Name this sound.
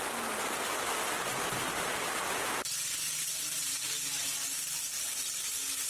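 rain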